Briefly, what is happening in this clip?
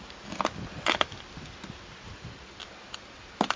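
Plastic food storage container full of dry cat food being handled: irregular sharp clicks and taps of the lid.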